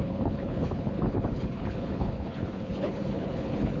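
Wind buffeting the microphone at a catamaran's bow, over a faint steady hum, with scattered light knocks.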